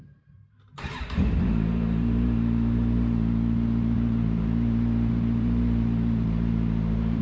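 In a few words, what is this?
motorcycle engine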